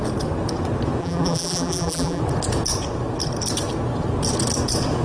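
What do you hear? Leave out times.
Poker chips clicking together in irregular small bursts as a player handles his chip stack at the table.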